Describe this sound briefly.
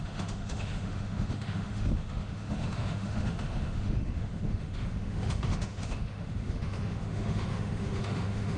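Tractor engine running steadily while driving a Claas Markant 55 small square baler at work, its plunger and pickup clattering with many short knocks as hay is packed into bales.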